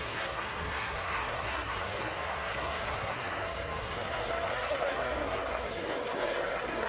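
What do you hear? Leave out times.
Jet engines of an Air Canada Boeing 737 MAX 8 running loud as the airliner rolls along the runway just after landing.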